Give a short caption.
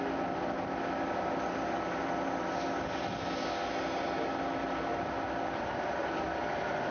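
Tenryu Hamanako Railway TH3501 diesel railcar, heard from inside the cabin, pulling away from a stop.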